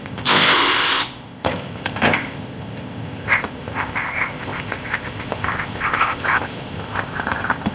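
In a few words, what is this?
power drill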